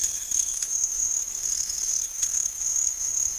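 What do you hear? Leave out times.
Forest insects chirping in a steady, high-pitched pulsing trill.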